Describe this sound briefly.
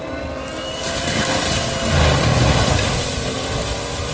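Caterpillar compact track loader's diesel engine and forestry mulcher head running under load, the whine wavering in pitch.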